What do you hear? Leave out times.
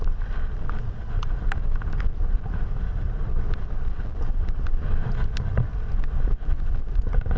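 Road bike rolling on wet pavement: a steady low wind rumble on the action camera's microphone mixed with tyre hiss, and scattered small clicks and knocks.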